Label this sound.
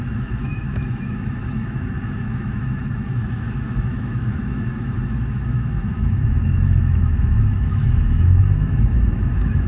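car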